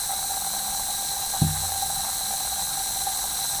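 Magnesium metal fizzing in hydrochloric acid: a faint, steady bubbling as hydrogen gas is given off and the metal dissolves. There is one soft tap about one and a half seconds in.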